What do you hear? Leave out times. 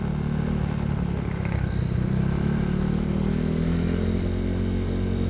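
Motorcycle engine running while being ridden, its pitch rising and falling several times as the throttle opens and closes.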